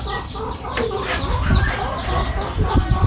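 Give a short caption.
Chickens clucking in the background.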